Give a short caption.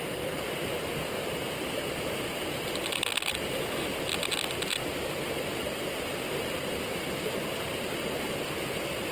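Rushing mountain brook, high with rainwater, pouring steadily over rocks.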